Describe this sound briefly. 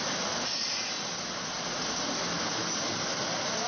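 Heavy rain pouring down in a steady, loud hiss, with people talking in the background.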